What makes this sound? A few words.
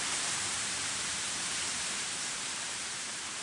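wind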